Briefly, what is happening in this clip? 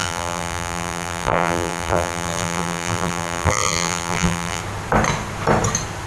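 Metal spoon clinking and scraping against glass bowls while egg is scraped into and stirred through shredded cabbage.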